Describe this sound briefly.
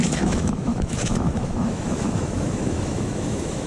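Sea waves washing against shore rocks, with wind buffeting the microphone.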